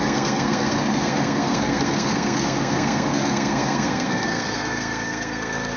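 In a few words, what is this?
riding mower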